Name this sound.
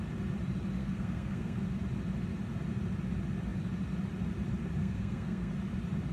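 gas furnace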